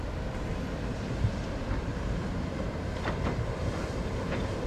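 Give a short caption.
Heavy demolition machinery working at a distance.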